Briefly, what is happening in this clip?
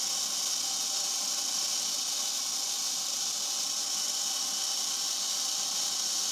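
Steady, high-pitched hiss from a pneumatic agarbatti (incense-stick) making machine, with a faint steady hum beneath it.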